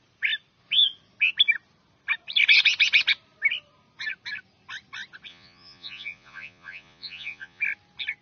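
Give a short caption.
Red-whiskered bulbul calling over and over: quick runs of short, chirpy whistled notes.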